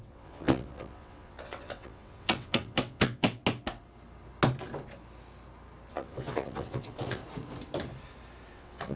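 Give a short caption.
Hammer blows on a wooden crate as it is knocked apart: scattered strikes.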